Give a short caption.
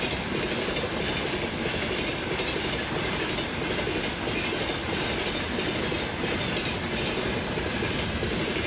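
Freight train wagons rolling past: a loud, steady rumble of steel wheels on rail with repeated clickety-clack over the rail joints.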